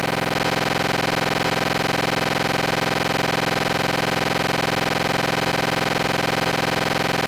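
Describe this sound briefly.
Loud, steady, unchanging drone of noise with many fixed tones in it.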